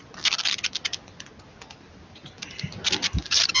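Computer keyboard typing and clicking in two quick spells, about half a second in and again from past halfway to near the end, with one soft low thump among the second spell.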